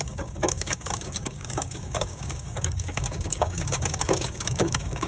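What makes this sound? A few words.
hail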